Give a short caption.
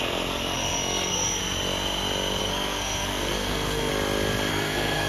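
Sherwood E-KUB all-electric aeroplane starting up.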